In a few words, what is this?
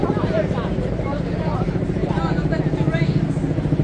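vehicle engine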